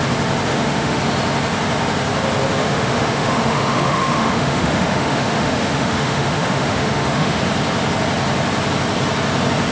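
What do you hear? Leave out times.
Steady loud running noise of an ATC CNC router.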